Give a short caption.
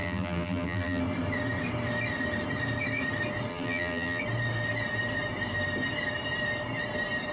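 Passenger train's wheels squealing against the rails as it rounds a curve.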